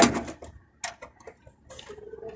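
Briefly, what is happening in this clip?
Irregular sharp clicks and taps of a screwdriver and wire ends against the metal terminals of an air-conditioner unit's control panel during thermostat wiring.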